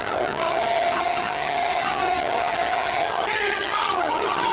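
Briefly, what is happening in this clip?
Rap-battle crowd erupting in shouts and hollers after a bar, many voices at once.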